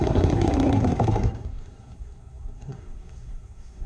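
Boat motor running steadily, then shut off abruptly about one and a half seconds in, leaving it quiet apart from a couple of faint knocks.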